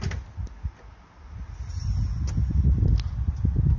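A car's hood being unlatched and lifted open: a few short, sharp clicks and knocks from the latch and the hood panel, spread over a few seconds.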